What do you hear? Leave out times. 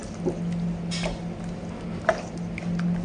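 A wooden spatula stirring a thick curry, egg and seafood mixture in a stainless steel bowl: wet squelching broken by scattered sharp clicks. A steady low hum runs underneath.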